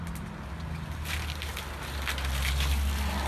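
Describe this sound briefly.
Mentos dropped into a two-litre bottle of Cherry Coke and the soda foaming up.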